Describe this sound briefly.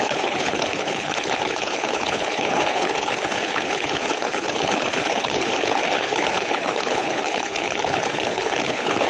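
Rain falling on a clear plastic sheet: a dense, rapid ticking of drops over a steady hiss, with small waves breaking on a pebble beach.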